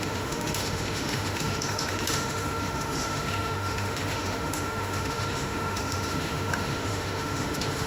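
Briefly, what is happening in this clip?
Breaded fish fillets frying in hot oil in a frying pan: a steady sizzle with scattered small crackles and pops.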